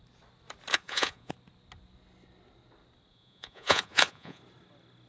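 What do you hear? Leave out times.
Bolt of a Ruger Precision Rifle being cycled after a shot.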